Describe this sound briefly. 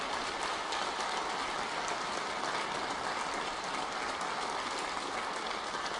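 Audience applauding: after a brief hush.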